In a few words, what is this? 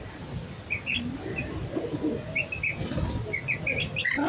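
chicks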